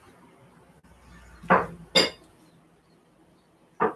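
Sharp metallic clanks in two pairs, the first pair near the middle with a brief ring on the second clank, the second pair near the end.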